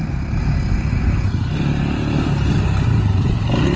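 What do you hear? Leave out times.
Two small ATV engines, the KXD 200 cc and a 125 cc quad, running under throttle and growing louder as they approach.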